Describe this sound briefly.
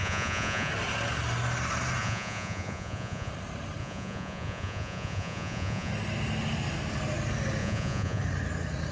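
Fire truck engines running heavily as the trucks pass and back up, with a reversing beeper sounding in a steady series of beeps.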